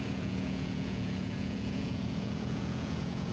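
Motorcycle engine running at a steady pace, heard from on board the moving bike, with a steady hum and wind rumbling on the microphone.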